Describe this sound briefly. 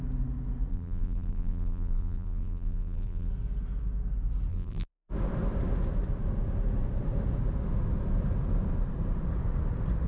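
Van driving, heard from inside the cabin: steady low rumble of the engine and tyres.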